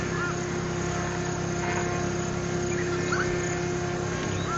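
Steady, distant buzzing drone of the Baby Cub mk2 UAV's engine and propeller in flight, holding one even pitch. Three short arched chirps sound faintly over it.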